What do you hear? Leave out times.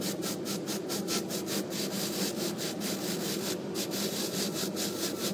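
Dental bench lathe running steadily while an acrylic denture is pressed against its spinning polishing wheel: a continuous rubbing, rasping hiss over the motor's hum.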